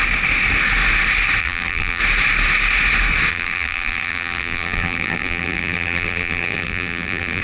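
Steady wind and riding noise on the camera microphone of a BMW GS motorcycle under way, with a rushing hiss over a low rumble that eases slightly near the end.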